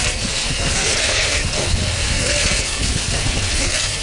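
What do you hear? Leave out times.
Philips electric hand mixer running, its twin beaters whirring through a freshly added egg and creamed butter in a stainless steel bowl.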